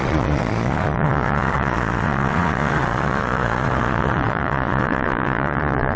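Steady city street traffic noise, with a low engine hum in the first half.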